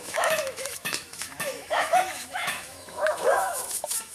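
A dog giving short yips and whimpers, with a few sharp clicks in between.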